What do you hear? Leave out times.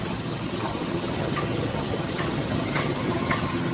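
Insects trilling steadily in a high, even tone.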